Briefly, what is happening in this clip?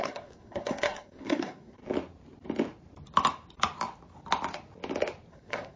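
A person biting and chewing chunks of chalk close to the microphone.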